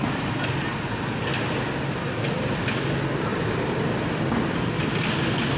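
Steady background rumble and hiss with a constant low hum, and a few faint ticks.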